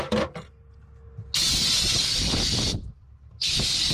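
Compressed air from a high-volume compressor blasting out of a trailer kitchen faucet whose head and flow restrictor have been removed, blowing the water line out for winterization. It makes a loud, steady hiss carrying a spray of water, in two bursts: one starting about one and a half seconds in and lasting about as long, the other starting near the end. A few metallic clinks come just before the first burst.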